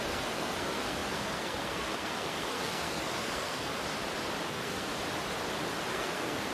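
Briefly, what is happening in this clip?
Steady, even rushing hiss with no swells, pauses or distinct strokes.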